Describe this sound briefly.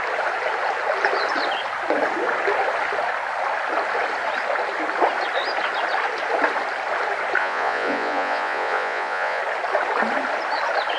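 Shallow brook babbling steadily over its bed.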